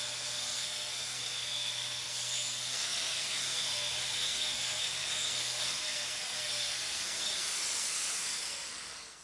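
Angle grinder with a Norton Vortex Rapid Prep flap disc running against the steel of an air tank, blending down a weld seam: a steady high-pitched grinding with a thin whine over it, dying away near the end.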